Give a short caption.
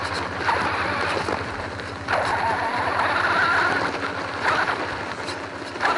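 Onboard sound of a radio-controlled monster truck driving on gravel: its motor and drivetrain whine, rising and falling in pitch with the throttle, over tyre and gravel noise.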